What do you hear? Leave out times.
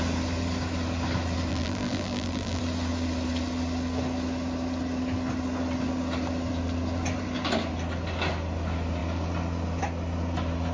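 Hitachi EX200 hydraulic excavator's diesel engine running steadily under working load, with occasional sharp knocks and clanks over it.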